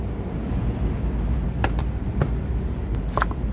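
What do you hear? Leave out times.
Low steady background rumble.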